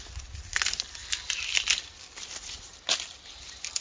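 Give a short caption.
Dracaena leaves being peeled down off the trunk by hand: a string of short crackling, tearing snaps of leaf breaking away, irregular and uneven in loudness, over a low rumble.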